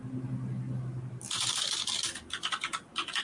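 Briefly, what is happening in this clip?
Typing on a computer keyboard.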